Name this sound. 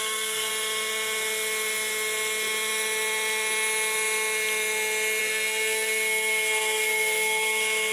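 RC helicopter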